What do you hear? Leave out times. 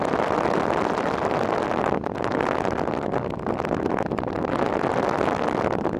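Steady rushing, gusting wind noise on the microphone of a moving vehicle, mixed with road noise.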